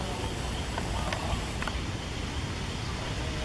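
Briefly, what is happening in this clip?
Outdoor ambience in trees: a steady low rumble.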